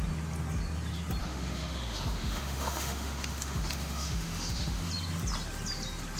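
Water splashing and lapping at the bank as a carp swirls in the shallows, over a steady low rumble. In the second half a small bird calls repeatedly with short, falling high notes.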